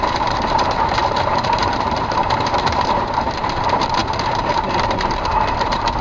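Rain pelting the car's windshield and roof, heard from inside the cabin: a dense patter of many small hits over a steady hum.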